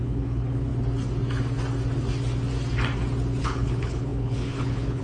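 Steady low hum of a meeting room's background, with a few short, soft rustles and taps of papers and objects on the conference table.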